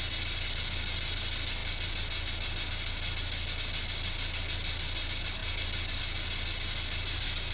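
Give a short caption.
Steady radio static hiss from a P-SB7 spirit box sweeping, over a low electrical hum.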